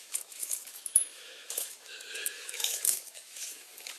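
Coins clinking as they are handled: a scattered string of small, sharp clicks and clinks.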